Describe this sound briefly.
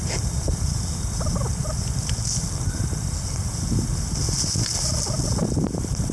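Mountain quail dust-bathing in loose dirt: scuffing and flicking of soil and feathers in short spells throughout.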